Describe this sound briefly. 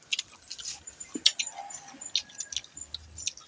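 Close-up chewing and biting of crisp green mango, with irregular small crunches and wet clicks.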